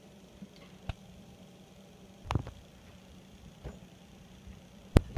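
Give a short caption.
Scattered sharp clicks and taps of an Allen wrench and a screwdriver working on the metal handle parts of a single-handle chrome kitchen faucet as it is taken apart, with a few louder knocks among them. A faint steady hum runs underneath.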